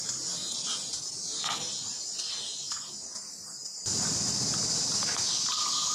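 A steady, high-pitched chorus of insects, jumping abruptly louder about three and a half seconds in, with a few faint clicks.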